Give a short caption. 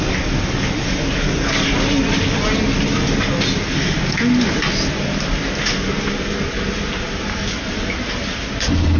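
Passenger train carriage interior.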